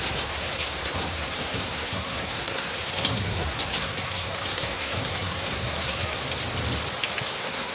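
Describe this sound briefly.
Steady rain falling, a dense patter of drops.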